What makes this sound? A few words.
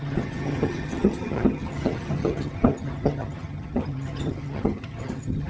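footsteps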